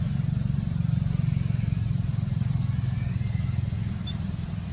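Steady low rumble of an engine running, with a faint high hiss above it.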